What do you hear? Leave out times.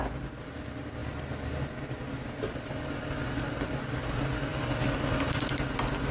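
Metal tools clinking against a steel bearing puller and wheel hub, a few sharp clicks with short ringing.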